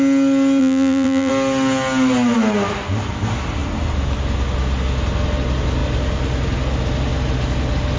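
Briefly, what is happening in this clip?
Polaris Axys 800 two-stroke twin snowmobile engine, fitted with a Jaws single pipe and stock silencer, held at wide-open throttle around 8,000 RPM during a dyno power pull: a loud, steady high drone.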